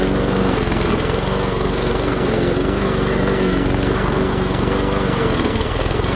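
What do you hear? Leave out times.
Walk-behind gas push lawn mower running steadily while cutting tall grass, its engine note dipping briefly in pitch now and then.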